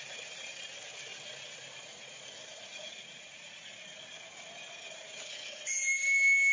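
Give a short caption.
Live-steam Märklin BR 89 model steam locomotive running with a steady hiss of steam.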